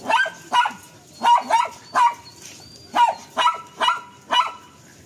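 A dog barking in short, high-pitched barks, in quick runs of two to four, about ten in all.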